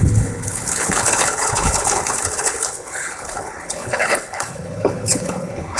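Wind rumbles on the phone's microphone at first and fades after about a second. Then comes irregular light ticking of raindrops and handling noise, and a heavy thump just before the end.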